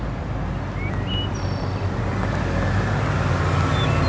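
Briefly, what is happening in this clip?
Birds chirping in short, scattered calls.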